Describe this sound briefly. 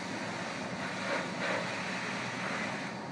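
A fire engine and its pump running steadily, a broad rumble and hiss.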